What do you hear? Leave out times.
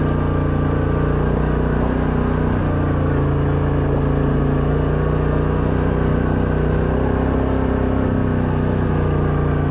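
Quad bike engine running steadily under load up a steep, rocky gravel climb, its pitch rising and falling a little.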